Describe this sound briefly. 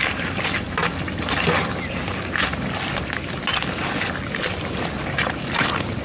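Mustard paste going into hot oil with fried mrigal fish in a large wok: a steady sizzle as the paste cooks.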